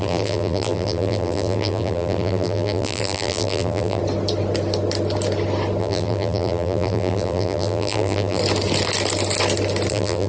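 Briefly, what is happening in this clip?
Eating and food-handling sounds: scattered crunches and clicks.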